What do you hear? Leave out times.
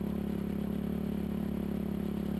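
Dirt bike engine running at a steady pitch while riding.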